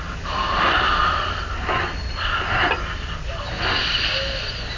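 A person breathing and sniffing close to the microphone, with a faint click about three seconds in.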